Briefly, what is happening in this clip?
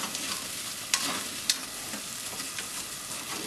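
Potato chunks and sliced onions sizzling in a frying pan, stirred with a wooden spatula. A steady sizzle runs throughout, with frequent clicks and scrapes of the spatula against the pan.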